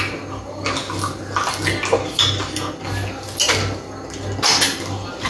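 Close-miked eating sounds: scattered wet mouth smacks and clicks as fufu dipped in slimy ogbono soup and chicken are chewed, the sharpest couple near the end.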